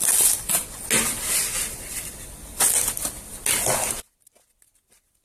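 Thin clear plastic food container and plastic gloves crinkling and crackling as sugared raspberries are spooned into it, with several sharp cracks among the rustling. The sound stops abruptly a little over three and a half seconds in.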